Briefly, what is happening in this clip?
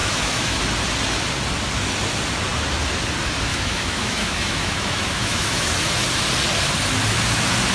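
Steady hiss of rain and car tyres on wet asphalt.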